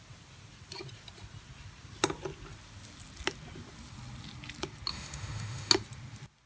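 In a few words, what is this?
microwave oven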